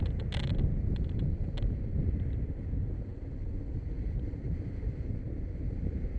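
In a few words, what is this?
wind noise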